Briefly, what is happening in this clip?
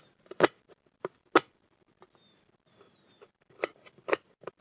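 Kitchen knife chopping onions on a steel plate: many sharp, irregular taps as the blade strikes the metal.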